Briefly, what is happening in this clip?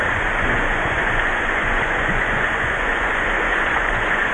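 Shallow stream running over stones: a steady rush of water close to the microphone.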